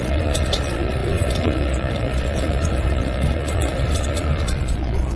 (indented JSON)
{
  "title": "Drinking Fountain, Albert Park, Auckland",
  "date": "2010-09-28 14:30:00",
  "latitude": "-36.85",
  "longitude": "174.77",
  "altitude": "1",
  "timezone": "Pacific/Auckland"
}